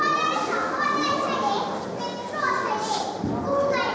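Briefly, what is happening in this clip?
A young girl's voice declaiming in a large, echoing hall, her pitch rising and falling in an expressive recitation, with other children's voices behind it.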